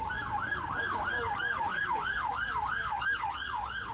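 Emergency vehicle siren: a slow falling wail that switches, just after the start, to a fast yelp rising and falling about three times a second.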